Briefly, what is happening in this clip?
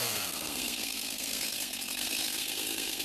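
Backup chainsaw cutting into a dead leaning tree to finish the felling.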